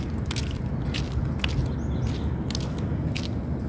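Handling noise on a phone microphone: scattered scratches and rubbing clicks, with a short rustle just after the start, over a steady low rumble.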